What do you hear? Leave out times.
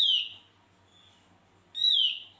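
Caged opior jawa (Javan grey-throated white-eye) calling.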